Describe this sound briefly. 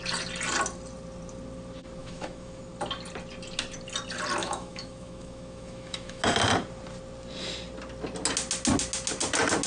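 Cooking and handling sounds.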